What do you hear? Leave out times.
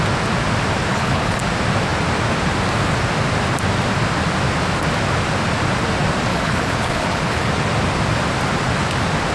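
Wood campfire burning: a steady hiss broken by a few sharp pops of burning wood.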